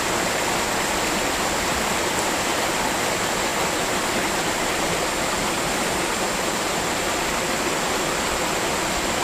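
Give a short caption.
River water flowing as a steady, even rush, with a thin high tone held steady above it.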